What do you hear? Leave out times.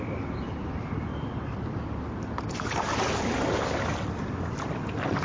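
Oars working the water as a single rowing scull is turned, with water splashing and lapping against the hull over a low wind rumble on the microphone.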